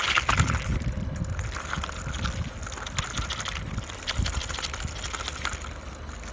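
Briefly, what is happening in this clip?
Small electric motor of a homemade wooden RC buggy whining as it drives, with the wheels hissing and crunching over wet, gritty asphalt.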